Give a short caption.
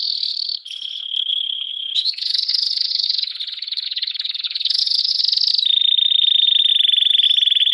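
Domestic canary in breeding condition singing.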